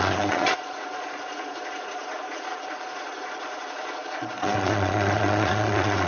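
Foreman SM13 bench drill press running with a steady electric hum. It is switched off about half a second in, and only a faint run-down is left. It is switched on again about four seconds in. The hum is partly the wooden table under it resonating; the owner says the press itself runs very quietly.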